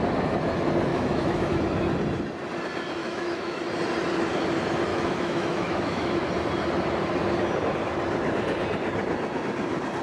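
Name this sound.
freight train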